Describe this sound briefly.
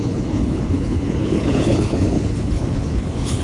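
CSX freight train of double-stacked container well cars rolling past close by: a steady rumble and clatter of steel wheels on rail, with a few short high wheel squeals.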